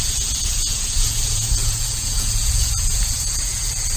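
Steady outdoor field ambience: an even, high insect chorus over a low rumble.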